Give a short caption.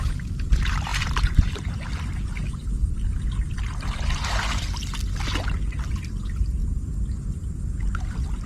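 Shallow muddy water sloshing and trickling in irregular splashes as it is waded and worked through by hand.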